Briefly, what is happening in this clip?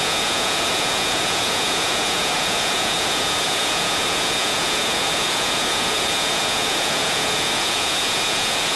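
An F/A-18 Hornet's jet engines running.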